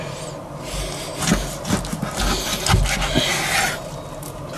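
Chef's knife drawn back and forth through a raw pork loin, the blade rasping with a few light knocks against the wooden cutting board.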